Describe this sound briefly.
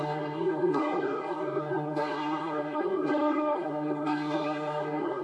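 Swinging church bells of a four-bell peal in E-flat, G, B-flat and E-flat, bronze bells cast by Rüetschi in 1888, ringing together.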